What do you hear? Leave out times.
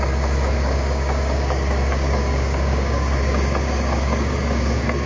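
Heavy diesel engine of earth-moving machinery running steadily, its sound mostly a deep low hum with a broad noisy layer above.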